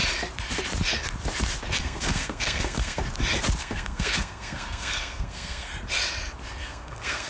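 Footsteps on outdoor wooden stairs during a stepping drill: irregular knocks of shoes landing on the wooden treads, the loudest about three and a half seconds in, with hard breathing between steps.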